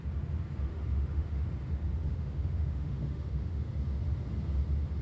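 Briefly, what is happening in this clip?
Wind buffeting the microphone in a steady low rumble, over the running noise of a high-speed ferry and the rush of its churning wake.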